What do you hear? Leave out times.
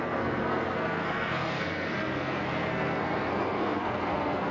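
Large twin-turbine Super Puma-family military helicopter flying overhead. Its rotors and turbines make a steady, even drone that holds through the whole stretch.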